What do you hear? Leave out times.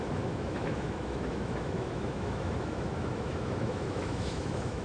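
A long station escalator running on its way down.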